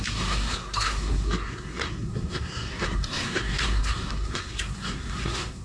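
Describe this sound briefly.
Someone chewing a mouthful of raw red bell pepper, with faint, irregular crisp crunches.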